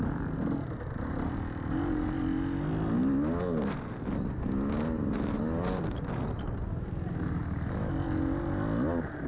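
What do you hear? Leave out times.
Enduro dirt bike engine revving as it is ridden over a rough trail, its pitch rising and falling again and again as the throttle is opened and closed. Scattered knocks and rattles from the bike over the bumps.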